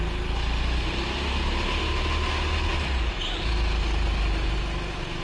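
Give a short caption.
Racing go-kart engine heard from an onboard camera, running hard with its pitch rising and falling as the throttle comes on and off. A heavy low rumble sits under it, and a few brief high squeals come in along the way.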